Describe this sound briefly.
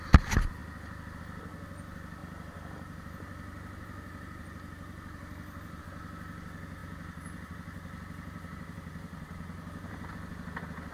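Quad bike (ATV) engine running steadily over a rough dirt track.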